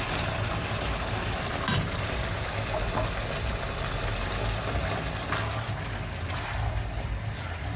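Steady sizzling and hissing in a hot stainless-steel wok as hot water and tomato sauce hit the roasted vegetables, easing slightly over time. There is a sharp tap about one and a half seconds in and a lighter one later.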